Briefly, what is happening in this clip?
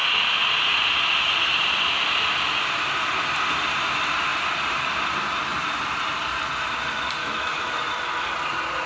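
Märklin HO scale model trains running on three-rail track: a steady whir of small electric motors and wheels rolling on the rails.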